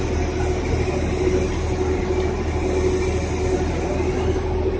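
Mobile crane's diesel engine running steadily: a low drone with a steady whine over it.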